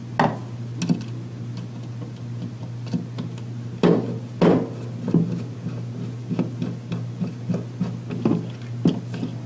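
Light clicks and knocks of laser-cut plywood panels and small screws and washers being handled on a wooden tabletop, with two louder knocks a little after three and a half seconds in. A faint steady low hum runs underneath.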